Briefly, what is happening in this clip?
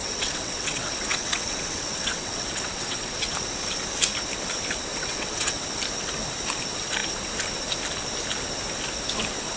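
Wild boar feeding on bait corn at the ground, small irregular crunching clicks as it chews and roots through leaf litter, over a steady high-pitched hiss.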